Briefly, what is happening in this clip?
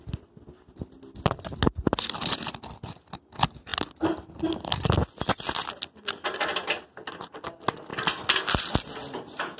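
Handling noise from a handheld phone: irregular rustling, rubbing and clicking as it is moved about and brushes against clothing.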